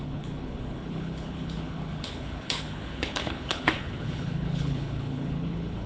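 A white USB power cable being handled and set down on a table. Its plugs give a quick cluster of light clicks and taps about two and a half to three and a half seconds in, over a steady low hum.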